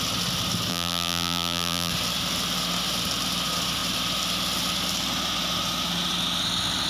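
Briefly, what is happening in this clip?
Compact tractor engine running steadily under load while it drives a rear-mounted rotary grass mulcher through vineyard grass: an even drone with a steady hiss above it.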